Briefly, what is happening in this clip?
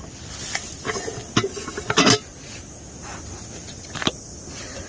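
Aluminium camping cookware handled and unpacked from a mesh stuff sack.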